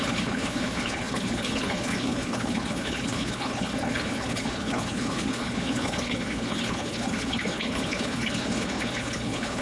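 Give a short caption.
Steady running and trickling water of a reef aquarium's water circulation, unchanging throughout, with a low steady hum underneath.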